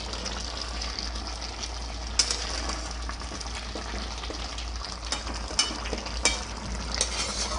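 Thick jackfruit-and-prawn curry sizzling in the pan on the heat as it is stirred, with a few sharp clinks of the spatula against the pan, the loudest about two and a half seconds in.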